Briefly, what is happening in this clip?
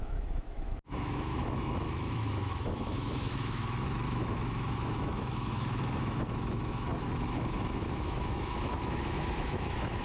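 A Royal Enfield Himalayan BS6's single-cylinder engine runs while the motorcycle is being ridden, heard from the handlebars with road noise.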